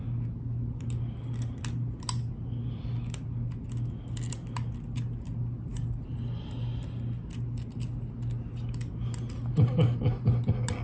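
Irregular small metallic clicks and scrapes of two pick wires working inside an old ACE lever padlock, trying to throw its stuck bolt, with a brief run of louder knocks and rattles about ten seconds in as the lock is handled.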